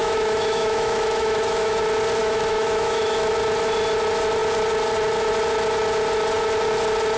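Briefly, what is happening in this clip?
Motors and propellers of an iFlight XL7 quadcopter whining at a steady pitch while the drone climbs, heard through its onboard camera. The tone holds several fixed pitches and never changes.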